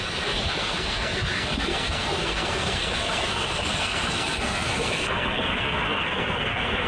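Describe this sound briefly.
Water pouring over a dam's overflow spillway and churning white below it.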